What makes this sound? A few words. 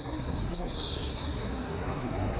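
bird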